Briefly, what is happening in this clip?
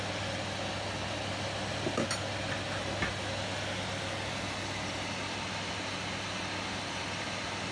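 Mapo tofu sauce with minced pork boiling in a wok: a steady bubbling hiss with a few sharp pops of bursting bubbles scattered through, over a steady low hum.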